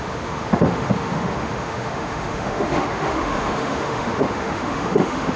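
Distant fireworks going off as several irregular thuds, the loudest about half a second in, over a steady background noise of traffic.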